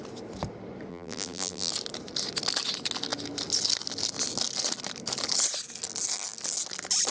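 A foil trading-card pack wrapper crinkling and rustling as it is opened by hand. It starts about a second in, after quieter card handling, and keeps up as a dense, uneven crackle.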